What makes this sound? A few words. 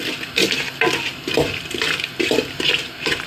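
stirring spoon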